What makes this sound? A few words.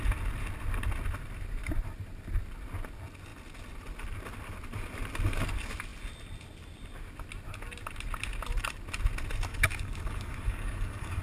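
mountain bike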